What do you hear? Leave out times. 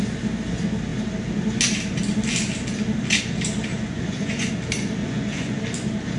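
Small clicks, clinks and rattles of a telescopic fishing rod and spinning reel being handled and fitted together.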